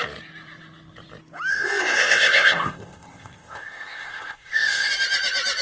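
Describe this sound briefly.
Horse whinnying, about five neighs in a row with a wavering pitch, one of them fainter.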